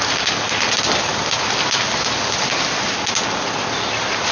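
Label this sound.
clicks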